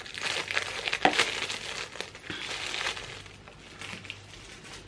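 Clear plastic wrapping crinkling as it is pulled off a box of false eyelashes, busiest in the first three seconds and then dying down to faint handling.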